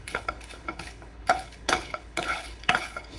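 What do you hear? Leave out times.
Whole spices (cumin seeds, black peppercorns, dried red chillies, cardamom pods, bay leaf) being dry-roasted in a non-stick pan and stirred with a spoon.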